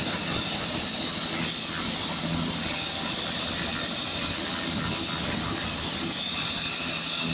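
Helicopter running on the ground with its rotor turning: a loud, steady rush and whine that holds level, with no change in pitch.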